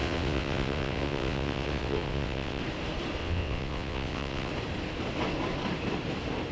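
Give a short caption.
Freight train cars rolling past, wheels clacking over the rail joints.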